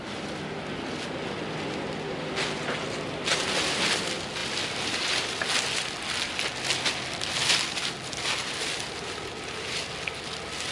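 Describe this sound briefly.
Clear plastic sheeting pulled and crumpled by hand, a dense crinkling rustle.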